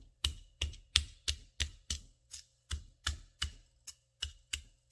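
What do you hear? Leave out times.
Garlic, salt and ground coriander being crushed in a mortar with a pestle (cobek and ulekan) into a spice paste.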